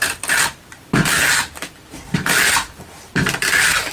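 Handheld tape runner drawn across paper in short scraping strokes, about five in all, roughly one a second.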